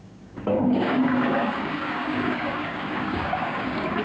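A toilet flushing: after a quiet first half second, a sudden loud rush of water into the bowl starts and runs on steadily.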